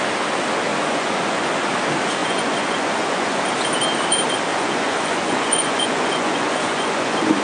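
Mountain stream running high below a footbridge: a steady rush of water, with a few faint high chirps about halfway through.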